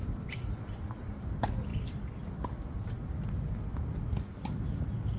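Tennis rally on a hard court: several sharp pops of the ball coming off racket strings and bouncing on the court, spaced about a second apart, over a steady low rumble.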